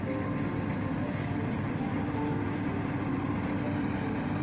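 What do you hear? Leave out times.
Rice combine harvester's engine running steadily as the machine cuts standing rice, a dense low drone at an even level.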